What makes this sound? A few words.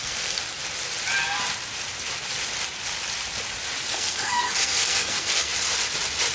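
poultry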